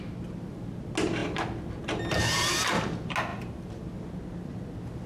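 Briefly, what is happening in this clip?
Short runs of a cordless drill driver with a 1/4-inch nut-driver bit, driving screws into a washer's back panel.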